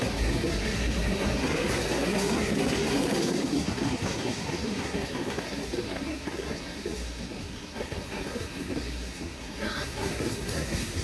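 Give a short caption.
Long CN freight train rolling past: a steady rumble of steel wheels on the rails, with a sharp click now and then.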